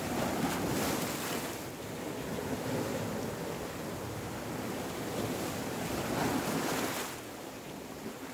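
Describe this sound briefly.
Rough sea waves breaking over and washing around rocks on a rocky shore, foaming surf rushing in and draining back.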